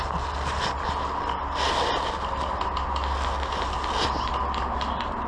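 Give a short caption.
Steady outdoor background noise with a low rumble, broken by scattered short rustles and clicks.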